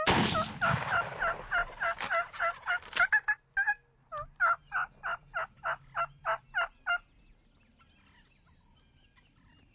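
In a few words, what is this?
gunshot, turkey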